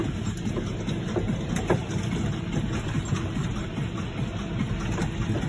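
John Deere 6215R tractor's six-cylinder diesel engine running steadily under ploughing load, heard from inside the cab. A few light rattles and clicks sound over it, the sharpest about one and a half seconds in.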